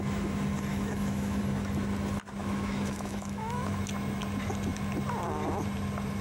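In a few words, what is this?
puppy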